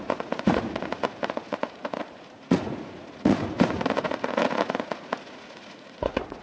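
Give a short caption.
Aerial firework shells bursting in a series of sharp bangs.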